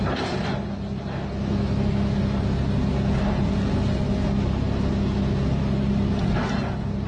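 Excavator's diesel engine running steadily, with two short bursts of hissing noise, about half a second in and again near the end.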